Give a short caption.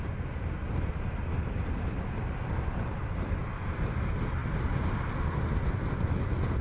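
Road noise inside a car cruising on a highway: a steady low rumble of engine and tyres with wind hiss.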